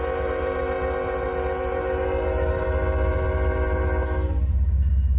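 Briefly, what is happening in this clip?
Kansas City Southern diesel locomotive's air horn sounding.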